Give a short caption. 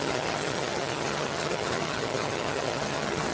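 Steady rushing of water churning in the tank of an industrial cook-quench-chill system for pasta.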